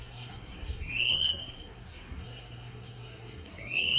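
Caged black songbird, a 'negrito' whistler, giving two clear rising whistles about three seconds apart, each lasting about half a second.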